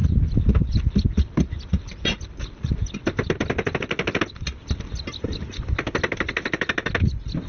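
A fast, dense run of knocks and thuds from a steel tamping bar packing earth around the base of a timber gate post, with the footage sped up.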